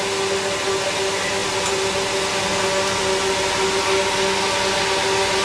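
Ceiling fan running on the newly wired inverter supply: a steady whirring hum with a few constant tones, unchanging throughout.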